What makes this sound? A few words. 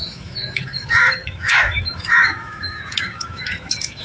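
crow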